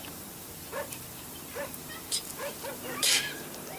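A woman's quiet, broken whimpering sobs, a few short catches of voice, then a sharp noisy breath in near the end as she struggles to hold back tears.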